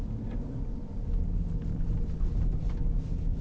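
A Jeep Grand Cherokee Trackhawk's supercharged V8 and the road noise, heard from inside the cabin as a steady low drone and rumble.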